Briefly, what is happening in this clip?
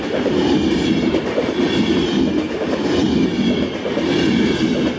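An EN57 electric multiple unit running into the platform with a high-pitched wheel and brake squeal that grows louder.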